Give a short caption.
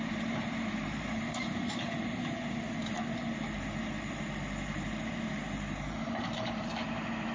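Backhoe loader's diesel engine running at a steady, even pitch while it grades an earth embankment with its front bucket, with occasional sharp knocks scattered through.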